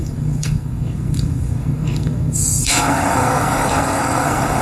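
Butane jet-flame (torch) cigar lighter being lit. After a few small handling clicks, gas starts hissing, a sharp piezo ignition click comes about three seconds in, and the jet flame then burns with a steady hiss.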